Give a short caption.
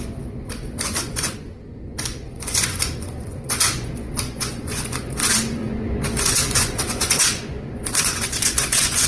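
Yuexiao Pro M stickerless 3x3 speedcube being turned at speed.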